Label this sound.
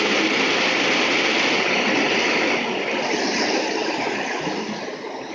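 radio static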